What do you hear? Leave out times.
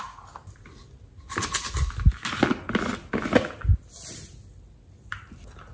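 Small plastic tubs handled and their snap lids opened.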